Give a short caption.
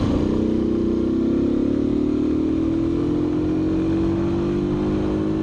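Keller Crono 110 scooter's small single-cylinder four-stroke engine running under way, heard onboard with wind and road noise.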